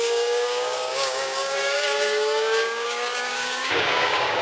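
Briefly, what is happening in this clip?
Historic Formula One cars' racing engines passing one after another. Each engine rises in pitch as it revs up through the gears and drops at each shift, loud and high-revving.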